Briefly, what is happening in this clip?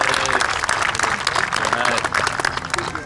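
Outdoor crowd applauding a graduate, with a few voices calling out underneath.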